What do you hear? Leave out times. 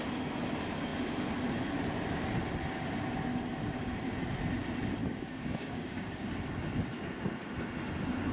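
Train rolling slowly past behind DB class 212 and 216 diesel-hydraulic locomotives, their engines running with a steady low drone.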